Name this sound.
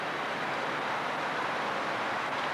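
train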